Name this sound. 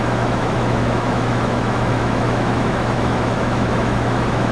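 machine hum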